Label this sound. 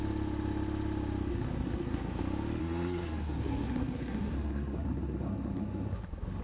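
motorcycle engine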